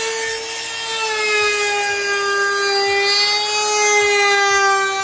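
Black & Decker router running with a steady high whine while trimming the edge of pallet-wood boards; its pitch sags slightly and it gets louder from about a second in as the bit cuts into the wood. It cuts off near the end.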